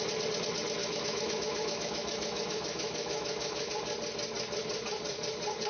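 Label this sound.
toy steam engine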